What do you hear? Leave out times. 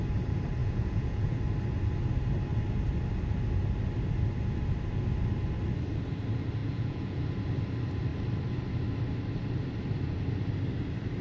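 Airliner cabin noise on the approach to landing: the steady deep rumble of the engines and the rushing air.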